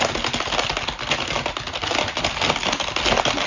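Rapid, continuous typing on a computer keyboard: a dense clatter of keystrokes with no pauses.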